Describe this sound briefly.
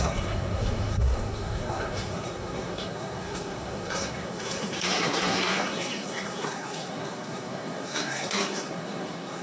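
Washing up at a kitchen sink.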